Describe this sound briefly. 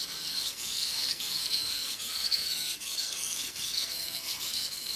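Small wheeled robot's tiny DC gear motors running, a high-pitched whine that wavers as the robot drives and turns. A few sharp clicks stand out.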